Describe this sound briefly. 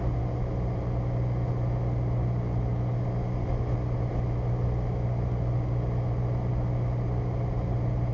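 Cessna 172's piston engine and propeller running steadily in flight on approach, heard from inside the cockpit as an unbroken low drone.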